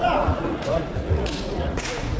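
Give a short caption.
Several voices calling and shouting over one another around a grappling match.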